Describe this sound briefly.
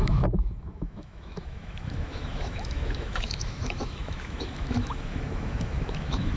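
Choppy lake water lapping and sloshing against a camera held at the surface, with small splashes and drips.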